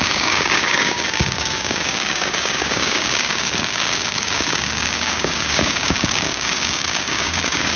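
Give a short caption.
Strings of firecrackers burning on the ground: a dense, continuous crackle of rapid small pops with louder bangs scattered through.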